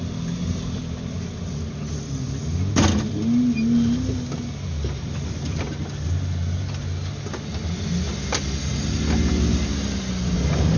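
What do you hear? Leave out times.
Off-road vehicle's engine running at low revs while crawling over a rough track, its pitch rising and falling several times with the throttle.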